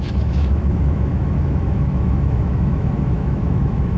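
Electric sunshade of a panoramic glass roof motoring closed: a faint, steady motor whine over a low cabin hum, with two light clicks in the first second.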